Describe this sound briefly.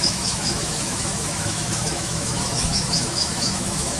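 Malaysian pied fantail fledgling calling to be fed.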